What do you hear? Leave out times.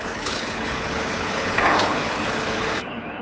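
Container crane and spreader machinery running steadily.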